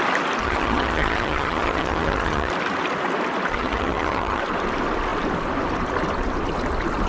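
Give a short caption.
Shallow rocky creek running over stones in small rapids: a steady rush and splash of water.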